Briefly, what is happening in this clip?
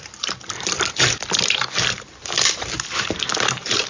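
Hands squishing and pressing glossy slime in a tub, a dense run of wet crackling and popping.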